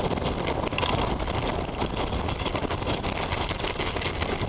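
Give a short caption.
Titus FTM mountain bike riding over a dirt forest trail: tyres rolling and the bike rattling with many small clicks over the bumps, heard through a handlebar-mounted action camera.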